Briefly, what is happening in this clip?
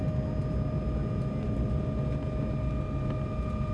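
Jet airliner's engines heard from inside the cabin during the landing rollout: a loud, steady rumble with a whine that sinks slowly in pitch as the aircraft slows on the runway with its spoilers up.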